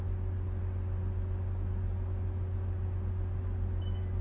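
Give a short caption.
Steady low electrical hum with a constant faint hiss, unchanging throughout.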